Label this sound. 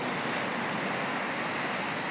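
ocean waves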